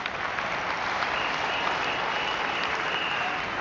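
An audience applauding, swelling over the first second and then holding steady.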